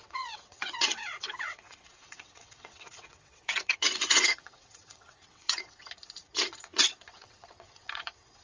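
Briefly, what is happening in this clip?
Stainless steel bowls, a steel colander and ceramic bowls clinking and clattering against each other as dishes are washed by hand and stacked at a sink, in quick irregular knocks.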